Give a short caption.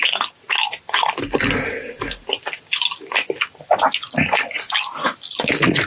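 Close-miked chewing and biting of braised ox feet, gelatinous skin and tendon on the bone: a rapid, uneven run of short mouth smacks and clicks throughout.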